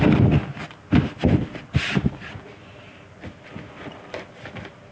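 Handling noise: a few scattered knocks and short rustles in the first two and a half seconds, then faint ticks.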